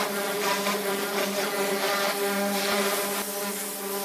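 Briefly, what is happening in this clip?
Pressure washer running with a steady, unchanging hum under the hiss of its wand spraying a high-pressure jet onto bare, chemically stripped car-body sheet metal.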